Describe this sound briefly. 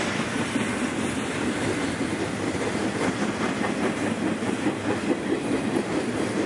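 Intermodal freight train rolling past at close range, its double-stack container well cars and trailer-carrying flatcars making a steady rolling rumble of steel wheels on rail.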